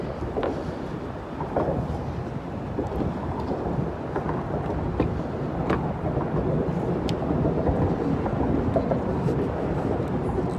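Wind buffeting a phone's microphone, a steady low rumble with a few faint scattered clicks.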